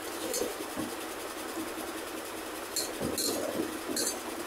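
Eating rice by hand from a steel plate: a few faint, scattered clicks and clinks of fingers on the plate, the loudest cluster a little past the middle, against near silence.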